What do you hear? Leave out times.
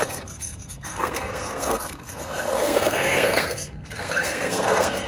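DEERC electric RC truggy driving on asphalt: tyres scrubbing and skidding with the motor's whine, rising and falling several times as the car speeds up and turns.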